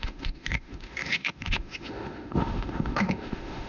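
Small metal debris being pulled off a strong fishing magnet: sharp metallic clicks and scrapes, a quick run of them in the first couple of seconds, then a louder pair of clicks near the end.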